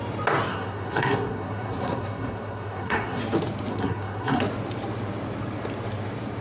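A handful of sharp clicks and knocks from small objects handled on a wooden workbench as an 18650 cell is set into a plastic holder and cables are moved. The loudest comes about half a second in, with others near one, three and four and a half seconds, over a steady low hum.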